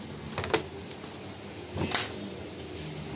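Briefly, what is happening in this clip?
Stiff MDF picture boards being handled.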